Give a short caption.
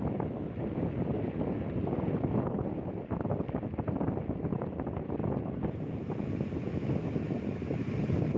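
Wind buffeting the microphone of a moving bike, a steady rough rush, with road and vehicle noise underneath.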